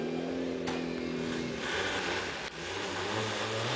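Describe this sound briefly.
Volkswagen Golf IV hill-climb race car's engine revving hard as it accelerates up the course, pitch climbing and dropping with each gear change.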